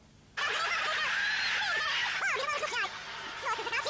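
Videotape being rewound with its sound still playing: high-pitched, warbling, sped-up garble of voices and noise that starts abruptly about half a second in.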